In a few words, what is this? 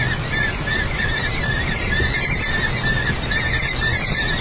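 kestrel chick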